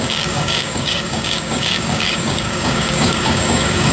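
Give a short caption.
Laser engraver running a raster engraving job on a wooden spoon: the head sweeps back and forth in a quick regular rhythm over a steady hiss, with a thin high whine throughout.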